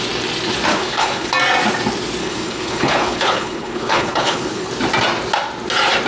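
Ackee being tipped into a metal pot of frying tofu, peas and corn and stirred with a metal spoon: irregular scrapes and clicks of the spoon against the pot over a faint sizzle, busier in the second half.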